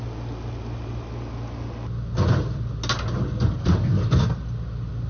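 Several sharp knocks and clinks over about two seconds, starting about two seconds in, as cutlery and kitchen items are handled on a counter, over a steady low hum.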